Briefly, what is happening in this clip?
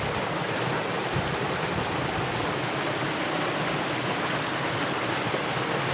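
Steady rushing and splashing of a shallow rocky stream pouring over rock ledges in a small waterfall, an even, unbroken water noise at close range.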